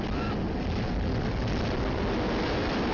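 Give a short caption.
Wind rushing over a phone's microphone and the low rumble of a roller coaster train running at speed, heard from a rider's seat.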